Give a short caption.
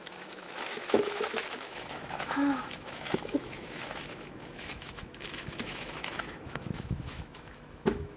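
Butter paper crinkling and rustling as it is unwrapped by hand, in irregular crackles, with a few light knocks.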